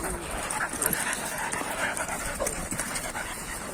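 Two dogs play-fighting, growling faintly.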